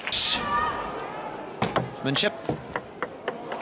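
Table tennis serve that goes into the net: a crisp tick of the bat on the ball, then a run of light clicks as the celluloid ball hits the net and bounces out on the table. A brief loud hiss comes just before, near the start.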